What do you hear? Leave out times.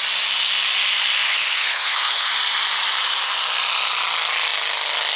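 Dodge Ram diesel pickup's engine at full throttle pulling a sled, held at steady high revs, with a high whine that falls slowly in pitch. The revs dip, pick up briefly.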